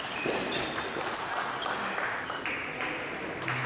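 Scattered sharp clicks of table tennis balls hitting bats and tables in a large hall, over steady hall noise.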